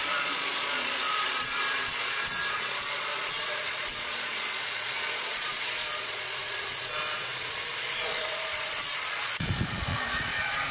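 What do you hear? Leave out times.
Electric angle grinder with a sanding disc running over stainless steel sheet: a continuous high scraping hiss that shifts in strength as the disc is pressed and moved, roughening the steel's surface.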